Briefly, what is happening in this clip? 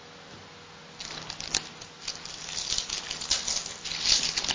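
Foil wrapper of a Bowman Jumbo baseball card pack crinkling as it is torn open and handled.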